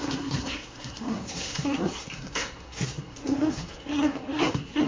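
Yorkshire terrier puppies making short whimpering yips again and again as they play-fight, with a sharper, louder one near the end.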